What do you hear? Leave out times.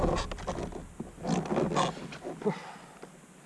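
Scattered knocks, clicks and rustles of a landing net and a freshly caught smallmouth bass being handled on a Hobie Outback fishing kayak.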